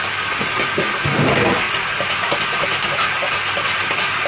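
Water boiling gently in a frying pan with a block of instant noodles in it: a faint steady hiss with small scattered pops. A short handling noise comes about one and a half seconds in.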